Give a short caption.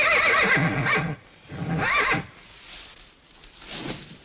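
Horse whinnying.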